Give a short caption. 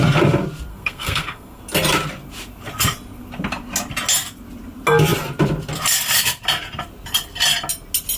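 Dishes, pots and cutlery clattering and clinking, in irregular knocks and scrapes throughout.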